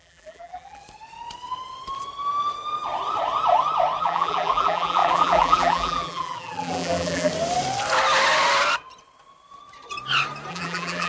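An emergency-vehicle siren: a rising wail that switches to a fast yelping warble for about three seconds, sweeps down, and ends in a harsh burst of noise that cuts off suddenly about two-thirds through. The siren then starts rising again, with short sharp noises over it.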